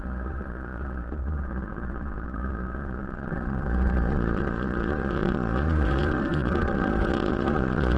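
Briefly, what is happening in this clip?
Royal Enfield Himalayan's single-cylinder engine running as the motorcycle is ridden, heard close from the bike-mounted camera.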